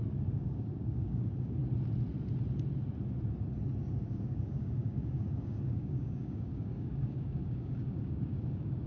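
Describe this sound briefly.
Airliner cabin noise in flight: a steady, loud low rumble of jet engines and airflow heard from a window seat.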